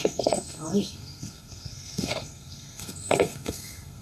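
A few short knocks and rustles as a toddler handles bits of bark in a bowl, with brief soft voice sounds between them.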